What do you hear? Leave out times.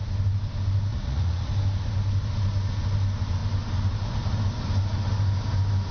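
A CSX freight train's diesel locomotives working under power as they pull the train up to speed from a standstill: a steady, deep engine drone.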